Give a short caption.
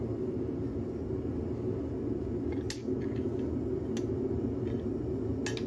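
Gas forge burner running with a steady rushing noise.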